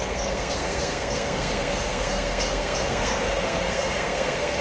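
Diesel locomotive idling, a steady low hum with a held mid-pitched whine. Short high chirps repeat about three times a second over it, like a small bird calling.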